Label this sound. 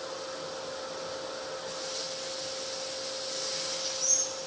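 vacuum cleaner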